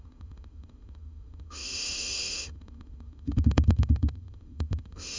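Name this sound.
barn owl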